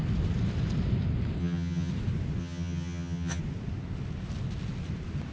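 Wind buffeting the microphone as a steady low rumble, with a single sharp click about three and a half seconds in.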